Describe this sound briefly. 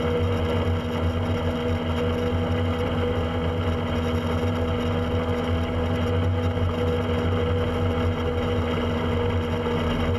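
Small speedboat's engine running steadily under way, a continuous drone with water and wind noise.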